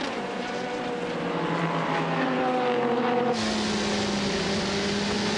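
LMP2 prototype race cars' Gibson V8 engines at racing speed, their engine note falling slightly in pitch as they pass. About three and a half seconds in it cuts to an onboard sound: a steady engine note with more wind and road noise.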